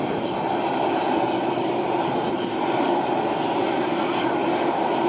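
AgustaWestland Merlin (AW101) helicopter running loud and steady: turbine and rotor noise with a steady droning hum underneath.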